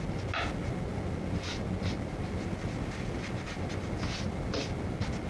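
Rubber eraser scrubbing pencil lines off a sheet of paper in short, soft bursts. A sharp tap about half a second in and a smaller one near the end.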